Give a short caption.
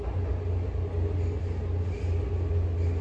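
MTR Kwun Tong Line C-train running between stations, heard inside the carriage: a steady deep rumble of the car on the rails.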